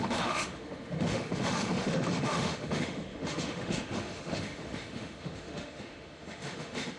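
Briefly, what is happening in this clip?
Hiroshima Electric Railway streetcar passing, its wheels clacking over rail joints and points in a run of sharp knocks.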